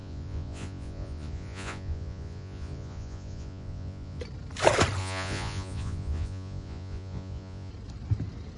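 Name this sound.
fish splash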